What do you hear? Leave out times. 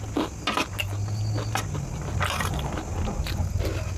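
Close-miked chewing and crunching of Kurkure corn puffs and chow mein noodles, with a steel spoon clinking and scraping on the plate as the food is gathered up.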